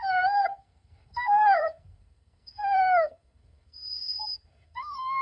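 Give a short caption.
A dog whining and whimpering: a long run of high-pitched, drawn-out cries with short gaps between them, several sliding downward in pitch.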